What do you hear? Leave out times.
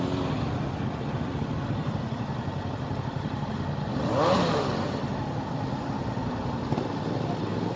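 Kawasaki motorcycle engine running steadily under wind and road noise, heard from a camera mounted on the bike.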